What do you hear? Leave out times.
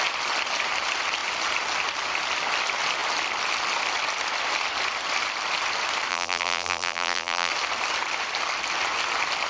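Large crowd applauding steadily, with no letup.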